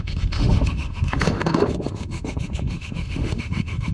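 Hand-held hacksaw blade sawing in quick, even strokes at an old skin fitting set in a wooden hull.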